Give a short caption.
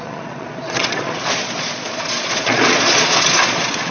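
Old wooden house being torn down by an excavator.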